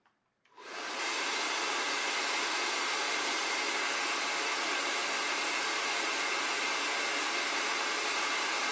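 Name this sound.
hair dryer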